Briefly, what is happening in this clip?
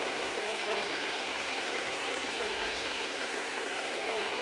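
PKP Intercity passenger coaches rolling past on the track, with the steady noise of their wheels on the rails.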